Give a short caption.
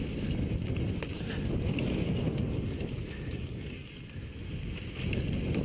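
Chumba VF2 mountain bike riding fast downhill on a dirt trail: a loud rumble of wind on the microphone and tyre noise, with the bike rattling and clicking over bumps.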